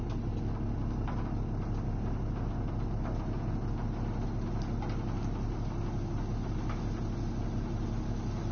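Dump truck engine running steadily as the tipped bed unloads, with the rush of wood chips sliding off the bed and a few faint scattered clicks.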